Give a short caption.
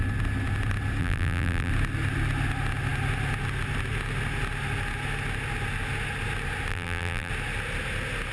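Helicopter in flight, heard from inside the cabin: a steady, loud rotor and engine noise.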